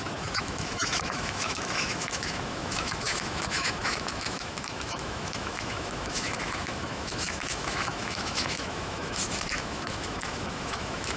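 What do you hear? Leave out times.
Origami paper being folded and pressed into creases by fingers: irregular crisp rustles and small crackles.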